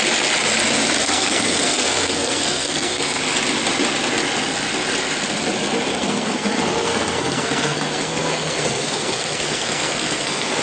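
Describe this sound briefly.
Märklin model steam locomotive running on the layout's track: a steady whirring motor and rolling wheel noise, swelling and fading a few times as the train passes near and away.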